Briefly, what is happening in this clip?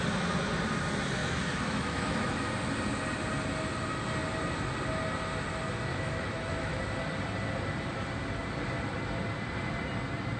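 PKP Intercity EU44 Husarz electric locomotive (Siemens Taurus) pulling a train away from the platform, a steady run of mechanical noise with several held tones.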